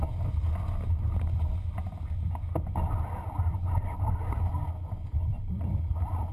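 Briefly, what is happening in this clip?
Wind buffeting a boat-mounted camera's microphone over water rushing and splashing along the hull of an RS800 sailing dinghy moving fast in strong wind.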